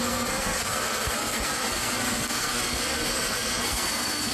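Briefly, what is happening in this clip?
Refrigeration condensing unit running steadily, its compressor and condenser fan making an even mechanical hum with a faint high whine and a few soft low knocks. The unit is running on, rather than cutting out, because its low-pressure switch cut-in has been set to zero.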